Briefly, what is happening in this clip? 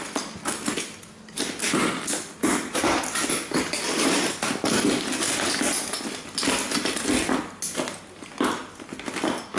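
Cowboy boots stomping on and grinding broken plastic model toy trains.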